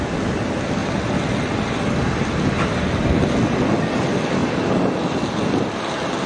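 Steady airport apron noise beside a parked Boeing 737: a loud, even rush of aircraft and ground-equipment running, with a faint steady whine in it.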